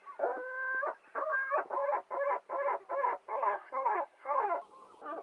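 Gulls calling: a single call at the start, then a longer call and a rapid run of short, repeated calls, about four a second, that stops about four and a half seconds in.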